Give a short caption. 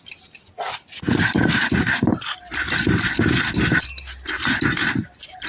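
Stone roller scraping back and forth over biscuit crumbs on a flat stone grinding slab (shil-nora), grinding cream biscuits to powder.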